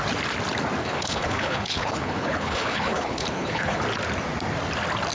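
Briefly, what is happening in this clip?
Water sloshing and lapping with scattered small splashes and clicks, as someone moves through shallow river water.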